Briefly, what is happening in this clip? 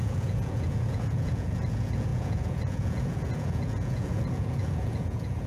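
Inside a truck cab on the highway: the engine and road make a steady low rumble, with the noise of strong wind over it and a faint, regular ticking.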